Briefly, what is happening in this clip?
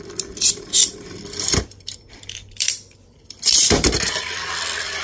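Beyblade spinning top whirring and rattling on a plastic stadium.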